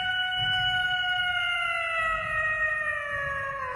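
A domestic cat's single long, drawn-out meow that holds one pitch, sags slowly, and slides lower near the end.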